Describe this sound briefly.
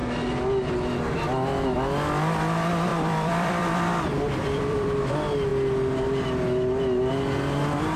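Honda Ridgeline Baja race truck's engine running hard at high speed, heard from inside the open cab. Its note rises and falls several times over a constant low rumble.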